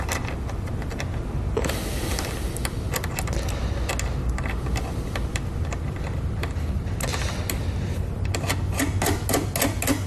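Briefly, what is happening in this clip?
Small metal clicks and ticks as a bolt and nut are fitted by hand to a steel mounting bracket for a flat-tow wiring connector.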